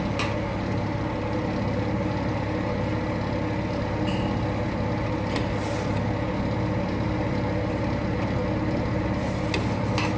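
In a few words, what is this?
tongs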